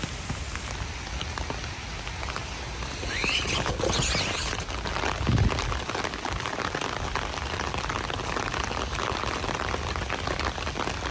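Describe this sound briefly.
Light rain falling: a steady hiss with a dense patter of drops on surfaces.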